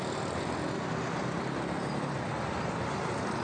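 Road traffic going by: a motorcycle and a pickup truck passing, a steady run of engine and tyre noise.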